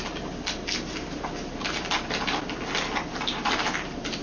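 Paper wrapper being peeled off a stick of butter: irregular crinkling and crackling ticks.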